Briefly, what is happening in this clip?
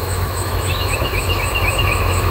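Insects chirping in short repeated trills over a low drone that grows steadily louder as an aircraft approaches.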